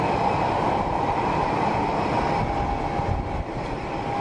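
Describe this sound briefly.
Airplane engines running steadily.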